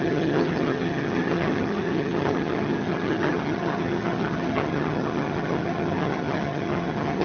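Steady electric hum of a small motor, switched on abruptly and running evenly, with a few faint clicks over it.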